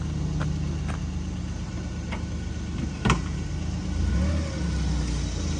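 Kei mini truck's small engine running steadily at low revs. A single sharp click about three seconds in.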